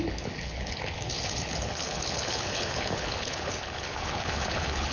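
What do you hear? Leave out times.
Spice-marinated prawns deep-frying in hot oil in a kadai.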